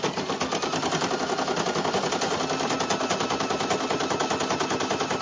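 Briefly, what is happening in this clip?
Brother PE800 single-needle embroidery machine stitching out a design.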